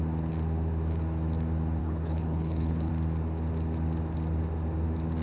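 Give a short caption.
Cessna 172's piston engine and propeller running steadily during take-off and climb-out, a loud, even drone heard from inside the cockpit.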